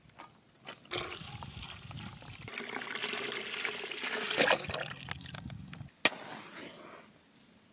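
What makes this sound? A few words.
liquid pouring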